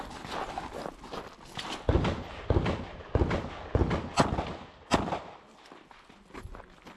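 Handgun shots fired in a quick, uneven string of about seven, starting about two seconds in, with footsteps crunching on gravel before them.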